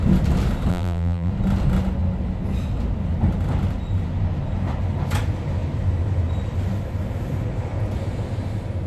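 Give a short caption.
Interior sound of a Tyne and Wear Metrocar running on the rails: a low steady rumble, with a few sharp clicks from the running gear.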